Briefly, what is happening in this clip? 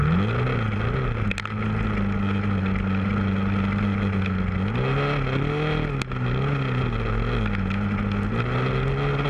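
Honda off-road vehicle engine running under way.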